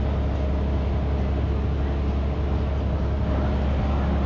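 Steady low drone of a river boat's engine running at cruising speed, heard from on board the moving boat.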